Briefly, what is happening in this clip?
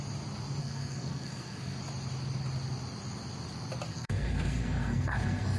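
Crickets trilling in a steady, continuous chorus, with a faint low hum beneath.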